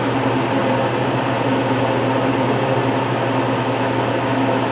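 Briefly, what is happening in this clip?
A small electric fan or motor running with a steady, buzzy hum that does not change.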